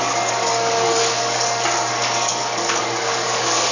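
Table-type dough moulder running with a steady motor hum, with a few light clicks as a piece of dough is fed through its rollers.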